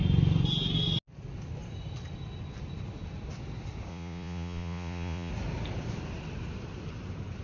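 A motor vehicle engine running close and loud, cut off abruptly less than one and a half seconds in, then steady street traffic noise.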